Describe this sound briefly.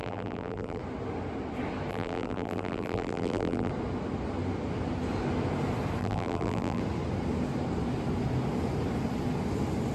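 Electric commuter train running through a station platform without stopping.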